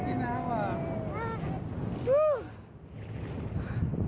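Wind buffeting the phone's microphone and water rushing past a towed banana boat, with riders' short wordless cries over it; the loudest cry comes about two and a half seconds in.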